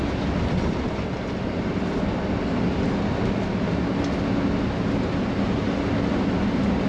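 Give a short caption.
Inside a moving tour coach: steady engine drone and road rumble.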